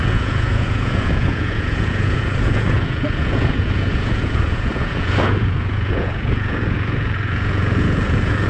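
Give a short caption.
Motorcycle riding over a rough stone-paved and gravel track: steady engine and road noise.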